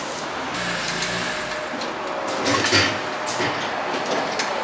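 Metal clicks and scrapes of a brake pad being handled and pushed into the rear brake caliper bracket, loudest about three seconds in, over steady workshop background noise.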